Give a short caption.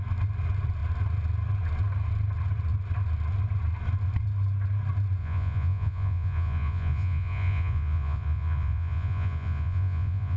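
Low, steady rumble of a 1994 Ford Bronco driving slowly off-road, heard from a camera under the chassis.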